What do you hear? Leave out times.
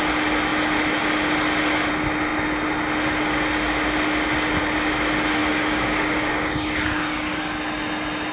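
Hot air rework station blowing through its nozzle to desolder a small chip from a laptop motherboard.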